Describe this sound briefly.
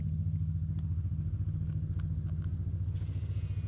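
An engine running steadily, a low even hum with a fine rapid pulse.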